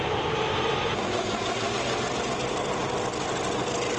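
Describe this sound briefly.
Diesel freight locomotives running under load, heard in short successive shots.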